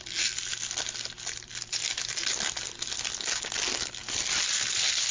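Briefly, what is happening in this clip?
Foil trading-card pack wrappers crinkling and tearing as packs are ripped open by hand, in repeated bursts.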